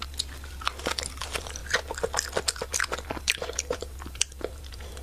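Close-miked chewing of crunchy raw vegetables: irregular, sharp, wet crunches, several a second.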